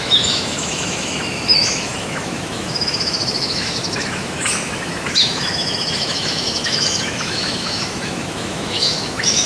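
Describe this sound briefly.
Small birds chirping and trilling over a steady hiss.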